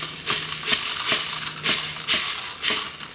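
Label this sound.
metal pellets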